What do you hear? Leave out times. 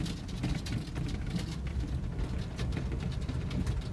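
Off-road vehicle engine running under load over rough ground.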